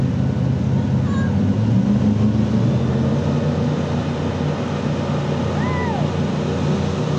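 Tour jet boat's engine running steadily at speed as it passes, over the rush of its water jet and spray. About five and a half seconds in, a short rising-and-falling whistle-like call sounds over it.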